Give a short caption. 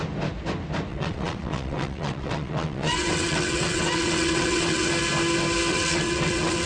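Steam locomotive chuffing steadily, with three long whistle blasts.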